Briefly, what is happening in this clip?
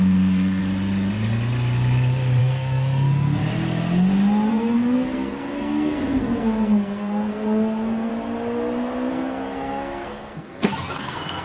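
Lamborghini Aventador V12 engine revving and moving.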